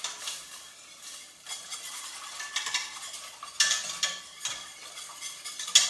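Wire whisk stirring a flour-thickened white sauce in a stainless steel pot, metal scraping and clinking against the pot, with louder strokes about three and a half and five and a half seconds in.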